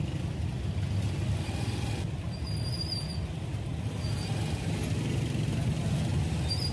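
Steady low engine and road rumble heard from inside a moving vehicle, with two brief high squeaks about two and a half and six and a half seconds in.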